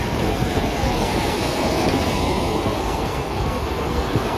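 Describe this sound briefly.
Sea surf breaking and washing over a rocky shore, a continuous loud rush of water that swells and eases.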